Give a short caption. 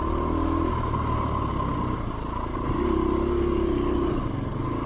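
2017 KTM 250 EXC-F's single-cylinder four-stroke engine being ridden, its revs rising and falling again and again with the throttle, over a low rumble. A steady high whine runs under it throughout.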